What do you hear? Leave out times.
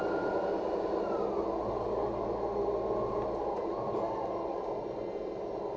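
Inside a LiAZ 5292.67 natural-gas city bus pulling away from a stop.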